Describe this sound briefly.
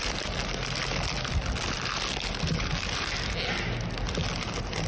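Plastic courier mailer bag crinkling and rustling as it is handled and torn open, with scattered small clicks and one sharp click in the later part.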